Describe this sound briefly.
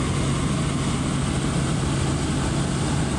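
Robinson R44 helicopter in cruise flight, heard inside the cabin: its piston engine and rotors make a steady, loud drone with a strong low hum that holds unchanged.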